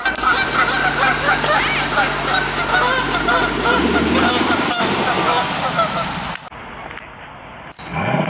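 Canada geese honking, many calls overlapping in rapid succession during a squabble between geese, cutting off abruptly about six seconds in. Near the end, a short car engine rev rises and falls in pitch.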